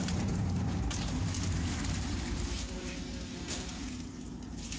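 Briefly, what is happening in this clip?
Large, dry zucchini leaves diseased with powdery mildew being torn and snapped off the plants by hand: rustling and crumpling foliage with many scattered sharp snaps.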